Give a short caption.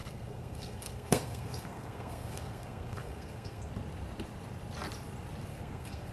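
Scattered light knocks, taps and scuffs of rigid foam-board insulation covers being lifted off wooden beehives and set down, with footsteps on grass and leaves.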